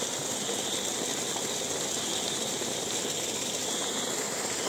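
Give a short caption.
Steady rush of water pouring from a submersible pump's discharge pipe. Frogs call throughout in a fast, pulsing chorus.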